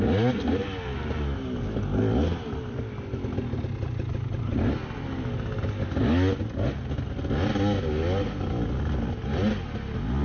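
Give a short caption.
KTM 300 XC two-stroke dirt bike engine revving up and down over and over while being ridden off-road, with scattered clacks and knocks.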